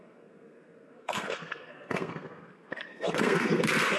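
Badminton rackets striking a shuttlecock in a rally: two sharp cracks under a second apart and a fainter third. Crowd noise rises near the end as the rally ends.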